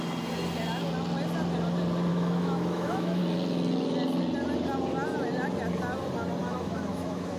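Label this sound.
vehicle engine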